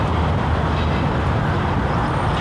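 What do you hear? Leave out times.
Steady low background hum of room tone, with no spraying or other distinct event.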